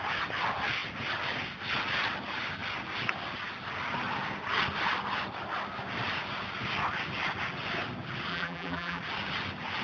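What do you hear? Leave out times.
A cloth duster wiping a chalkboard clean in repeated rubbing strokes, a steady swishing hiss.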